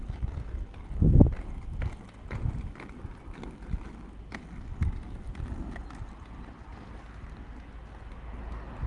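Inline skate wheels rolling on asphalt, with scattered sharp clicks and a low rumble of wind on the microphone; a loud low thump comes about a second in.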